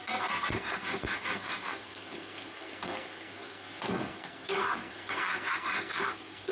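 A spoon stirring and scraping fried potatoes and chanterelles in a frying pan, over a light sizzle of frying. There are a few sharper knocks of the spoon against the pan.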